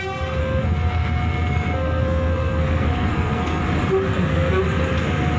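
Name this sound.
level crossing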